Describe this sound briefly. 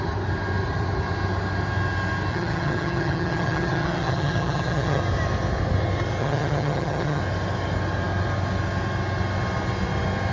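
Kubota rice combine harvester's diesel engine running steadily under load as the machine crawls on its rubber tracks up a steep bank. A low, even engine drone carries a steady high whine over it.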